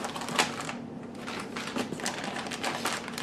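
Clear plastic bags of small parts rustling and crinkling as they are handled and lifted out of a cardboard box, with a few sharp clicks and light knocks.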